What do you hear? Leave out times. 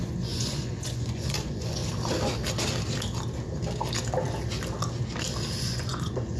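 A person quietly chewing a mouthful of veggie burrito, with scattered small clicks.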